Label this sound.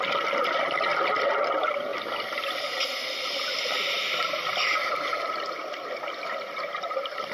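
scuba bubbles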